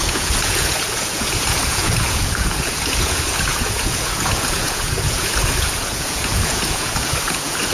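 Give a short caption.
Wind buffeting the microphone in uneven gusts, over a steady hiss of small waves lapping at the lake shore.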